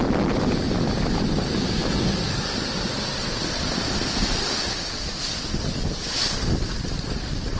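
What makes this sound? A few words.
ocean waves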